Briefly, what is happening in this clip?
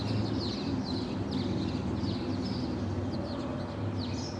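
Small birds chirping over the low rumble of a distant freight train rolling by.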